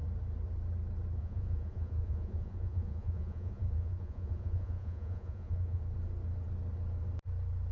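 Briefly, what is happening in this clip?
Cessna 152's four-cylinder Lycoming O-235 engine and propeller running at taxi power, a steady low drone heard from inside the cockpit.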